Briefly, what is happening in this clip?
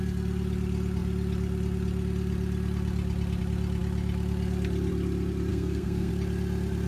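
A few faint clicks.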